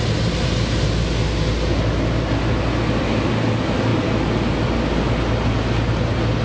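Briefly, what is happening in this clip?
Automatic car wash heard from inside the car's cabin: water spraying and sheeting over the windshield and body, muffled by the glass, over a steady low machine hum.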